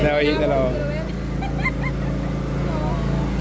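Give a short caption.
Several voices talking and laughing over a steady, low motor hum that runs under them throughout.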